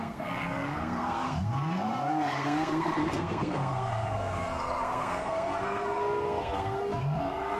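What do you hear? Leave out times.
Drift car spinning donuts: its engine revs up and down while the rear tyres squeal and smoke, with a warbling squeal and repeated rising revs.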